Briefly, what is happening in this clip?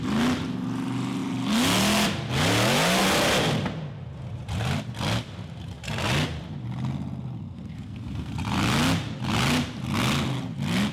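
Rock bouncer buggy's engine revving hard under load in repeated bursts, its pitch climbing and dropping again and again.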